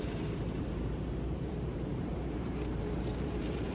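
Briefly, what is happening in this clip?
Automatic car wash heard from inside the car: a steady, loud rush of water spray and spinning brushes and cloth strips scrubbing over the windshield and body. A faint machinery hum comes and goes under it.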